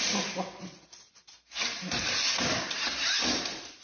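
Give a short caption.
Small dog barking in repeated short bursts.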